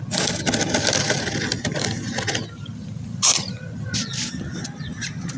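Rustling, scraping handling noise, with one short, sharp hiss-like burst about three and a half seconds in, then faint scattered ticks.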